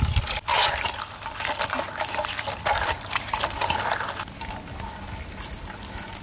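Dried brinjal pieces being washed by hand in a vessel of water: irregular sloshing and splashing, with a few sharp knocks.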